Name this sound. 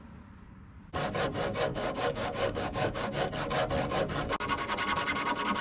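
saw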